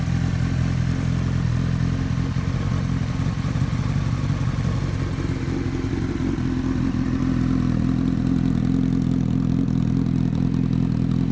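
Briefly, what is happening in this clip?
2007 Honda CBR1000RR's inline-four engine idling steadily through an aftermarket Dan Moto exhaust.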